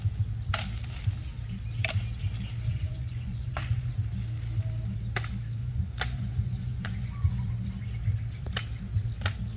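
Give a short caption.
Sharp snaps and knocks from cut tree branches being broken and struck while clearing brush, about nine at irregular intervals, over a steady low rumble.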